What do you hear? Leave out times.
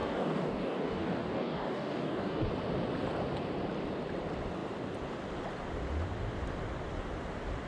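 River water rushing steadily over rocks, with wind buffeting the microphone now and then as a low rumble.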